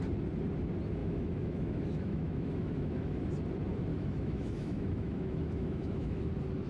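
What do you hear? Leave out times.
Steady, loud cabin noise of a jet airliner in flight during descent: engine and airflow noise heard from inside the cabin, with a few faint clicks.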